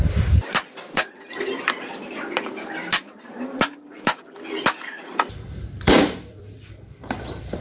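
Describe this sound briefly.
Corded electric brad nailer firing brads into a pallet-wood frame.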